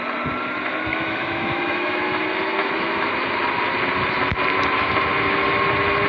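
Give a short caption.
Sur-Ron X electric dirt bike's motor whining and slowly rising in pitch as the bike gathers speed, over a steady hiss of tyres on wet pavement.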